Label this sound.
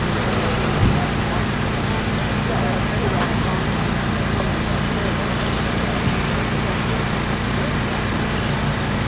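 RC car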